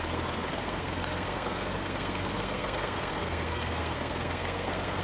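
Steady low hum of an idling engine, unchanging throughout.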